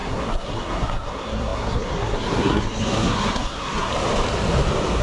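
Wind buffeting an action camera's microphone, with waves breaking on a sandy beach.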